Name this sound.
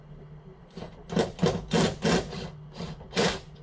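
cordless drill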